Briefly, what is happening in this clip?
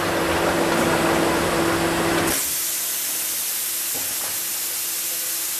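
Vertical form-fill-seal packaging machine running while bagging oil.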